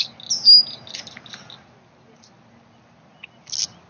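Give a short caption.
Red-winged blackbird calling.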